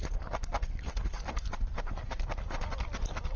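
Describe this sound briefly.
Close-miked chewing of raw broccoli: a fast, steady run of crisp crunches and clicks.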